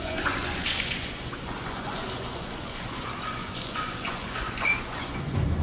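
Water running from a tap into a tiled trough sink while a man splashes it onto his face with cupped hands.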